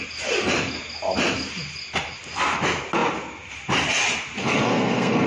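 A stick stirring a thick white mixture in a plastic bucket, each stroke scraping or sloshing about every three-quarters of a second, with one sharp knock about two and a half seconds in. Crickets chirp faintly behind.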